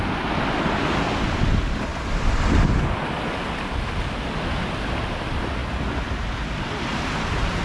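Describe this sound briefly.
Small waves washing onto a sandy beach, with wind buffeting the microphone.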